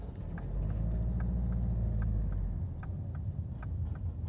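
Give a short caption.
Low engine and road rumble heard inside a car crawling along in a queue.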